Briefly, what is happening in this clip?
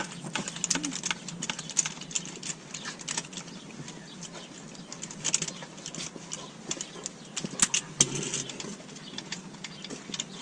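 Hand ratchet clicking in short, irregular runs of sharp clicks as bolts are backed out of the transmission tail housing.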